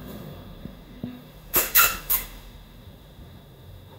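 Pit bull puppy giving a quick run of three short, high squeaky yips in play, about two seconds in, the middle one loudest and falling in pitch.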